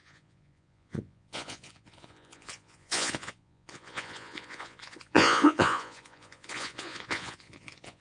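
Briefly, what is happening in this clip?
Paper and plastic mail packaging being torn open and handled: irregular bursts of tearing and crinkling.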